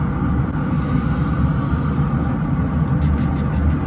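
Manicure-table dust collector fan running steadily, a low, even whir, with faint light rustling near the end.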